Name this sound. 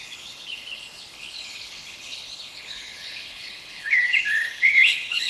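birds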